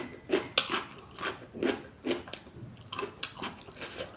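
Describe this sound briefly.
Close-miked chewing of a mouthful of rice and egg curry.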